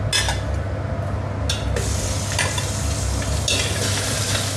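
Slices of Cantonese roast pork belly (siu yuk) going one after another into a hot wok to reheat, sizzling, with about five sharp clinks of a metal utensil against the wok. The sizzle grows from about halfway in as more meat goes in.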